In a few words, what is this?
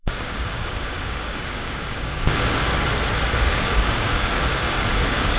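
noise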